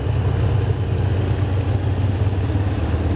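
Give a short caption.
Diesel locomotive hauling a passenger train past at close range, its engine giving a steady deep drone.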